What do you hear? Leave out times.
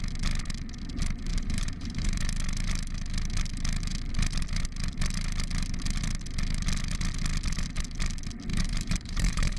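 Wind rumble and rattling on a bicycle-mounted camera riding along a road, with car traffic driving past.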